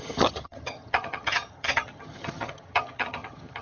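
Socket ratchet wrench with a 13 mm socket clicking in short irregular runs, with light metallic clinks, as it works the clamp nuts of an Alaska chainsaw mill loose.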